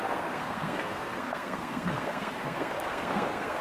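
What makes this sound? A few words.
sea waves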